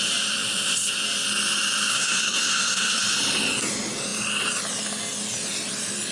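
Surgical suction tip hissing steadily as it draws fluid from the implant site. The hiss changes and eases about three and a half seconds in, with a brief dropout near the end.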